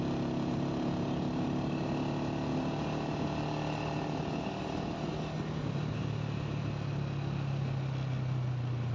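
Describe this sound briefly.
Motorcycle engine running while riding along, steady in loudness.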